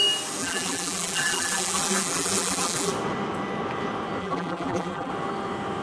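Loud hiss of compressed air from a stopped NJ Transit commuter train, which cuts off suddenly about two and a half seconds in. A steady hum with faint held tones from the standing train carries on underneath.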